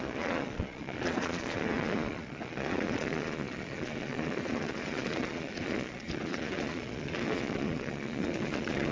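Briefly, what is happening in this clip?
Norco Sight full-suspension mountain bike riding a dirt trail.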